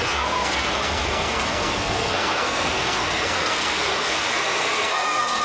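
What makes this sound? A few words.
roller coaster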